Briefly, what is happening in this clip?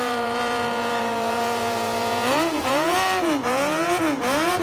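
Suzuki GSX-R750's inline-four engine with a Brocks exhaust revving hard through a burnout, the rear tire spinning on the asphalt.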